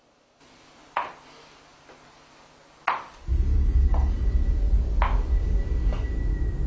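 A few sharp clicks in near silence, then a loud low rumbling drone sets in about three seconds in. Fainter clicks come about once a second over it, and a thin steady high tone joins it.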